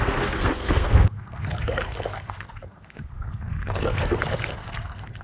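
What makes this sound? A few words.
water splashing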